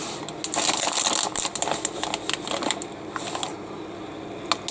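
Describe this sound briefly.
Thin clear plastic bag crinkling in bursts as the wooden toy locomotive sealed inside it is handled.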